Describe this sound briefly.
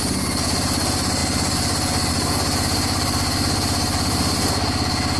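Sawmill band saw running steadily while mahogany is fed through it and ripped into planks.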